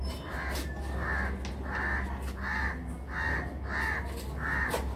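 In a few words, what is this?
crow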